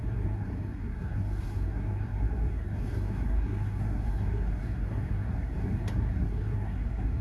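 Car engine idling steadily in park, a low rumble heard from inside the cabin, with one faint click about five and a half seconds in.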